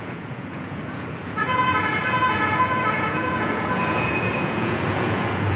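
Road traffic noise, with a steady pitched vehicle warning signal sounding for about three seconds from about one and a half seconds in, and a brief low thump near the end.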